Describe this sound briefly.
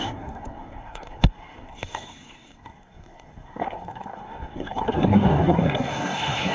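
Scuba regulator breathing underwater.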